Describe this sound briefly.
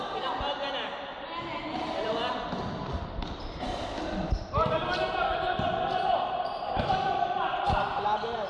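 A basketball bouncing on an indoor court during a game, with players' voices and shouts echoing in a large hall.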